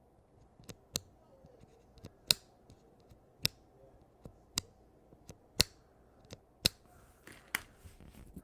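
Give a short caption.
An uninstalled Gazzew U4 Thock Tactile 68 g mechanical keyboard switch, lightly lubed, pressed over and over with a pencil eraser.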